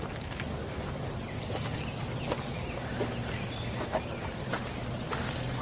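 A horse grazing on hay over dirt: scattered soft crunches and clicks as it pulls and chews the hay and shifts its hooves, over a low steady background hum.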